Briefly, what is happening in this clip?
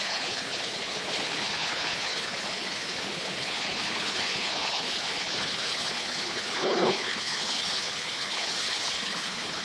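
Steady hiss of a pressure-washer wand spraying a high-pressure jet of water onto wooden deck boards.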